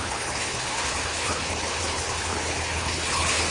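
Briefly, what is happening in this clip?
Small sea waves breaking and washing over shallow sand, a steady surf hiss, with wind rumbling on the microphone.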